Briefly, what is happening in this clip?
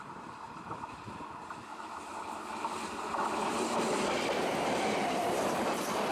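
Katwa–Howrah EMU local train passing at speed. It grows louder as it comes in.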